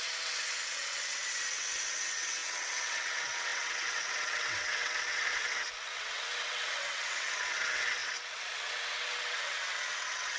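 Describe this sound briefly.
Gas blowtorch hissing steadily as it heats a seized aluminium insert corroded onto a shock absorber shaft.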